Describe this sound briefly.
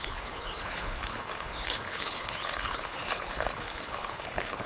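Small songbirds chirping and singing.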